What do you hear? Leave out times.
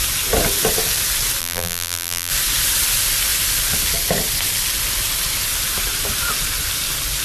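Hilsa fish pieces sizzling steadily as they shallow-fry in mustard oil in a frying pan.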